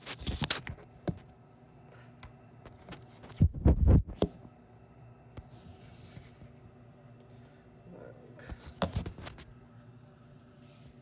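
Handling noise of a phone camera being set up by hand: fingers rubbing and bumping the phone in a few clusters, the loudest about three and a half seconds in and another near the end. A faint steady hum lies underneath.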